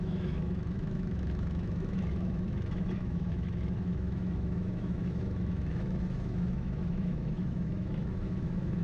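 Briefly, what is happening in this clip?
Side-by-side UTV engine running steadily at low speed while the vehicle crawls over rocks, with small knocks and rattles from the vehicle.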